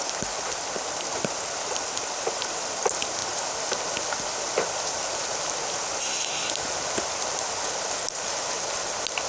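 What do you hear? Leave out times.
Steady rain falling into a shallow puddle: a constant even hiss with scattered sharp ticks of single drops landing close by, a handful of them much louder than the rest.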